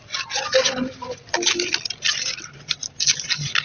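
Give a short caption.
Slate pencils clicking and clattering against one another as a bundle is handled, with the crinkle and tearing of their brown paper packets and a few short squeaky tones among the clicks.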